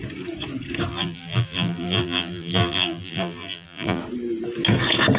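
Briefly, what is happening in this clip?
Table knife sawing back and forth through a cooked steak, scraping and clinking against a plate, with the fork tapping the plate.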